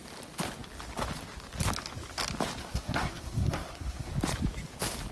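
Footsteps of a hiker walking on a dirt trail strewn with dry fallen leaves and stones, a crunching step about every two-thirds of a second.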